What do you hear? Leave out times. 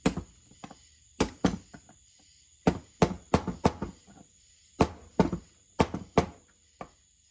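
Metal hammer blows on a steel front wheel hub.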